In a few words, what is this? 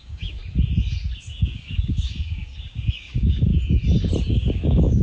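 birds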